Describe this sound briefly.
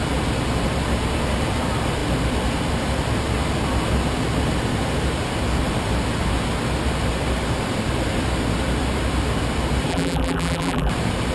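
Steady rushing noise of airflow and jet engines inside a private jet's cockpit, descending on final approach.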